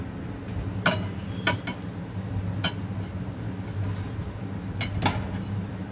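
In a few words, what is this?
spatula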